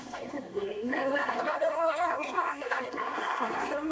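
Lively group chatter of women's voices, several people talking over one another at once.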